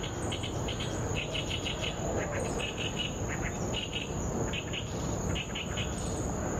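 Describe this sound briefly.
An insect's continuous high-pitched trill holds one unbroken tone throughout, with a small songbird's short chirping phrases coming in several bursts over it.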